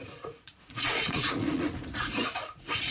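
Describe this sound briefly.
Cast-iron Record No. 5 jack plane pushed along a wooden board.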